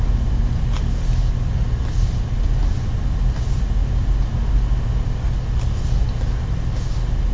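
A steady low background hum, with a few faint soft scratches of a stylus writing on a tablet.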